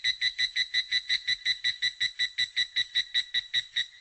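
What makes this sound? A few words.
animal call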